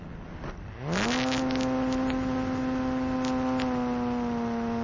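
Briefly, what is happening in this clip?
Onboard sound of an RC T-28 Trojan model plane's motor and propeller: running low.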